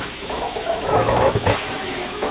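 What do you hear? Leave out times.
Chopped zucchini and squash dropping into a hot frying pan and sizzling, a steady hiss broken by louder spurts as more pieces land. Knocks and scrapes come as the pieces are pushed off a plastic bowl.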